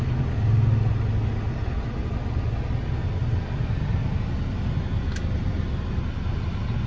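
Engine and road noise of a moving van, heard from inside the cabin: a steady low rumble, a little louder about half a second in.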